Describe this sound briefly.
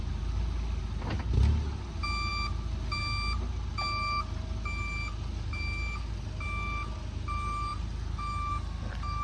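Yale forklift's engine running while it handles a pallet.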